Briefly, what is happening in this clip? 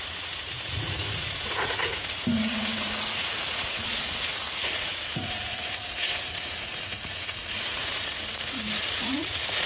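Sliced onions and chili flakes sizzling steadily in oil in a stainless steel Saladmaster pan as they are sautéed, with the spatula clicking and scraping against the pan now and then.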